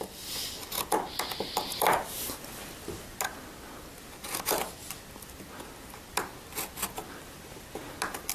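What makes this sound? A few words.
knife cutting leather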